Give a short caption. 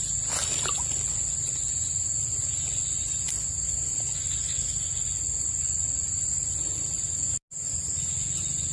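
Insects chirring in one steady, high-pitched drone.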